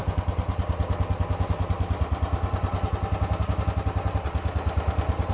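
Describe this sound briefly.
Royal Enfield Bullet C5 Classic's 499 cc single-cylinder four-stroke engine idling with a steady, even thumping beat.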